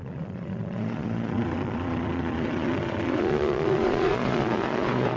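A vehicle engine revving up, its pitch climbing steadily, then getting louder about three seconds in as it pulls harder.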